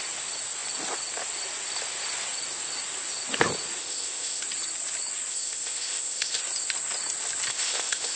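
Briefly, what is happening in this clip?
Steady high-pitched insect chorus with an even, pulsing chirp running through it, over scattered rustles and clicks of gear being handled and footsteps in grass.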